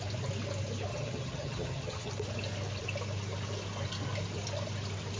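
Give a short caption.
Water trickling steadily in a small aquaponics system, over a low steady hum.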